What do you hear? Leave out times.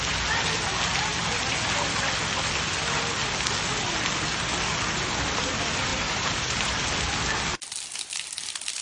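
Heavy rain mixed with small hail falling on paving: a dense, steady rush of rain.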